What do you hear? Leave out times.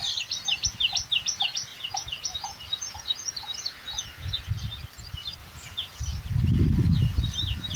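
Birds chirping steadily in a dense chorus of short, high calls, with wind rumbling on the microphone in gusts that come and go.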